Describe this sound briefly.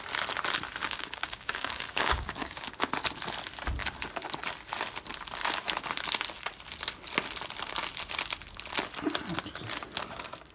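Continuous crinkling and crackling of a crumpled Priority Mail Express envelope being handled and opened by hand, with a few dull knocks.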